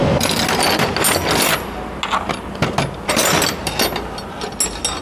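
Steel wrenches and sockets clinking and clattering as they are picked up and put down in a tool tray: irregular sharp metallic clinks with a short ring, starting about half a second in after a faint steady hum.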